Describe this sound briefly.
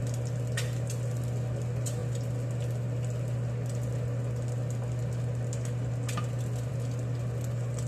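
Kimchi fried rice sizzling in a frying pan over a steady low hum.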